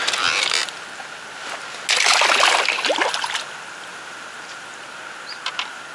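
Water splashing in two bursts, a short one at the start and a louder, longer one about two seconds in.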